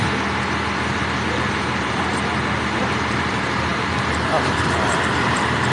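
Tour trolley's engine running steadily under way, with tyre and road noise and surrounding city traffic, heard from an open-sided seat.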